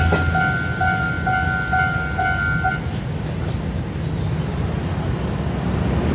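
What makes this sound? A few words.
level crossing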